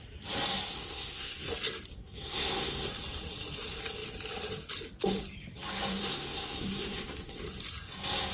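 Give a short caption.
Dried fenugreek leaves (kasuri methi) rustling and crackling as they are tipped from a steel bowl into a plastic tub, with a couple of sharp knocks.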